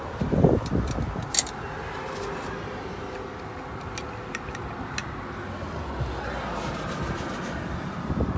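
Painting gear being handled in the back of an open car: a soft thump near the start, then scattered light clicks and rustles as brushes, a rinse jar and rags are moved. A steady hum of outdoor traffic runs underneath.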